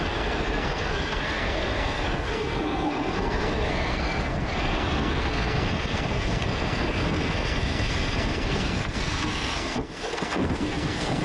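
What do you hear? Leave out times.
RC truck driving fast over dry grass and leaves, heard from on board: a steady loud rumble and rattle of the chassis and tyres, with the motor's whine rising and falling as it speeds up and slows.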